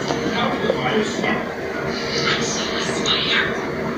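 Close-up chewing of a mouthful of breaded chicken sandwich: soft, irregular mouth sounds, over a faint steady hum.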